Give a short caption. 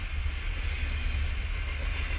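Double-stack intermodal well cars of a freight train rolling past, their wheels clattering steadily over the rails.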